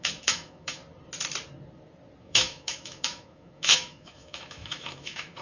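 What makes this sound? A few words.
vinyl decal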